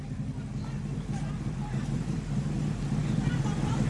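Sheriff's patrol car idling: a steady low engine hum that grows louder as the microphone draws close to the car.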